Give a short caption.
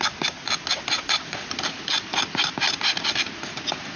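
Large knife sawing through crisp, charred roast chicken skin and bone.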